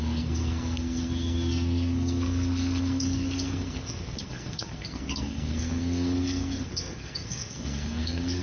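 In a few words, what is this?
bird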